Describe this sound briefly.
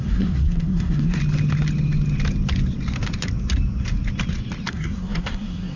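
Open-air ambience on a lake: a low steady rumble of wind and water.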